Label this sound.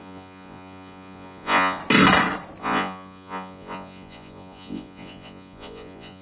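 pot lid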